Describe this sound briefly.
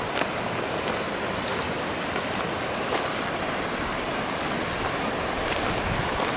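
Shallow river running over a stony bed: a steady rush of flowing water, with a few faint short ticks.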